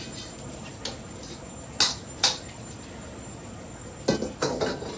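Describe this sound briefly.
A metal ladle clinking and clanking against pots and a wok.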